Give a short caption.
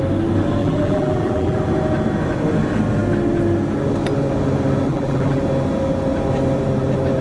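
Cabin noise of an MRAP armoured vehicle on the move.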